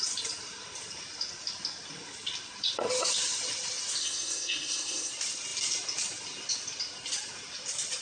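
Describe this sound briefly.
Chopped garlic sizzling in hot olive oil in a frying pan, a faint hiss dotted with many small crackling pops.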